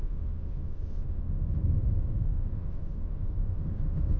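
Hyundai Venue car on the move: a steady low rumble of engine and road noise.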